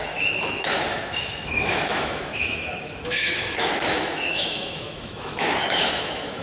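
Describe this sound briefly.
Squash rally.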